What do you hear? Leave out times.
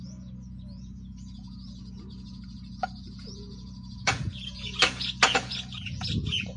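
Satellite dish's electric linear actuator motor running with a steady low hum.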